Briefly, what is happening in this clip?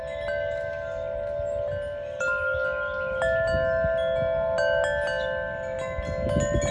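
Wind chimes ringing, many clear tones struck at scattered moments and left to ring on, overlapping one another.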